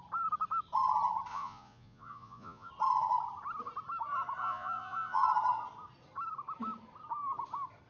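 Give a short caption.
Zebra dove (local perkutut) cooing over and over.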